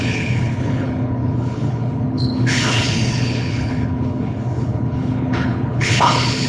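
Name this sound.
breathing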